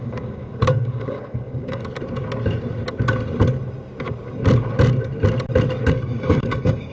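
An engine running steadily, with repeated sharp knocks and clicks over it, loudest about half a second in and through the second half.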